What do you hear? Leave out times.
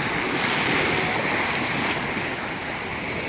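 Small lake waves breaking and washing steadily onto a gravel shore, with wind on the microphone.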